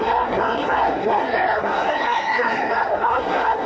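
A large crowd shouting together, many voices overlapping loudly.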